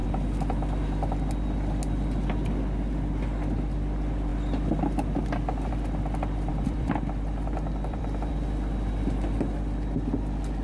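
A boat motor running with a steady drone. Scattered short clicks and knocks come in about four and a half seconds in.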